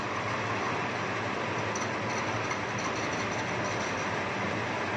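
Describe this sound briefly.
Metal lathe turning a Tullu pump housing, the tool bit cutting down the ring where the impeller runs with a steady, rough scraping noise. The cut lowers that ring so the impeller runs closer and the pump's pressure comes back.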